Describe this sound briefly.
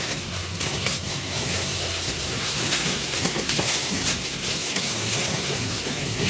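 Steady pattering and trickling of water, with many small drips and splashes and no single sound standing out.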